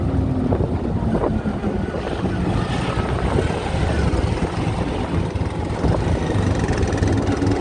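Auto-rickshaw (bajaj) engine running as the three-wheeler drives along the road, heard from inside the open cab. The engine hum is steady and rises and falls slightly in pitch, with road noise underneath.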